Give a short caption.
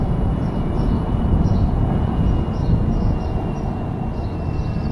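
A car driving slowly through town streets: steady low road and wind rumble.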